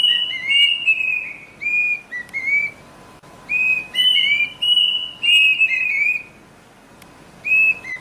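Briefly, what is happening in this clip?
Kedasih cuckoo (Cacomantis) calling.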